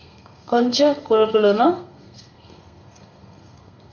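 A voice speaking briefly, about a second in, followed by near silence with only a few very faint soft ticks.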